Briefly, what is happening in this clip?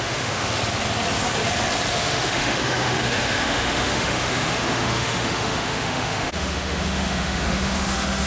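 Heavy diesel trucks passing on a wet road: engines running under a steady hiss of tyre spray and rain.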